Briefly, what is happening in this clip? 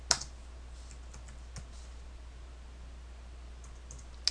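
Computer keyboard typing: light, scattered keystrokes.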